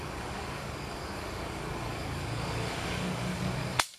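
A steady hiss with a low hum, then a single sharp rifle shot about four seconds in, after which the background noise cuts off abruptly.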